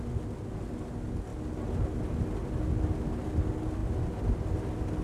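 A pair of Mercury 450-hp outboard engines running flat out on a powerboat at about 85 mph: a steady low drone with faint engine tones, mixed with wind noise on the microphone.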